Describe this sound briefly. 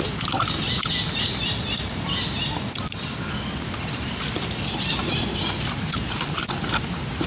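Close-up eating: crisp bites into a raw cucumber and crunchy chewing, many sharp crunches at an uneven pace.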